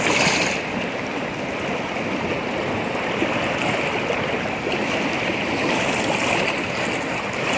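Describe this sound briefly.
Small waves washing on the shore.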